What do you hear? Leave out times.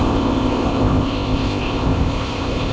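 Cake Kalk& electric motorcycle ridden at low speed: wind rumble on the handlebar camera's microphone and road noise, with a steady low hum throughout and no engine sound.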